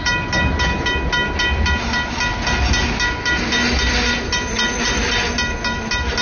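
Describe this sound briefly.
Freight cars rolling past slowly, their wheels rumbling on the rails, while a RACO mechanical crossing bell rings with rapid, even strikes.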